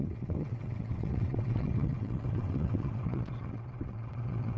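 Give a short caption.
A small boat's engine running steadily, a constant low hum, under rough wind and water noise.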